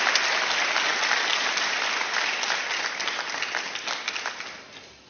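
Audience applauding, a dense patter of many hands clapping that dies away over the last two seconds or so.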